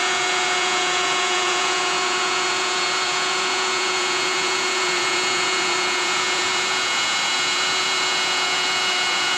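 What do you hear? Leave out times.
Electric plunge router running at full speed, its bit cutting grooves into a wooden board: a steady high motor whine over the hiss of the cut.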